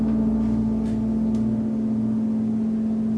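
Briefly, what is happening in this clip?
Clarinet, piano and double bass trio holding a long chord that was struck just before, one low note sustained steadily with its overtones ringing.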